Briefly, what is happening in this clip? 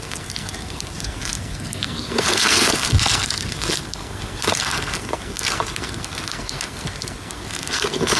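Bubble wrap and plastic crinkling in several soft, separate bursts as a boxed vinyl figure in a clear plastic protector is handled and turned over on it.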